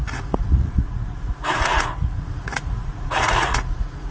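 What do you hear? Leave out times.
Electric arc welding on sheet steel.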